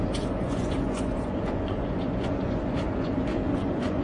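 Chewing of a mouthful of biryani, with many small sharp mouth clicks and fingers working the rice on the plate, over a steady background hum.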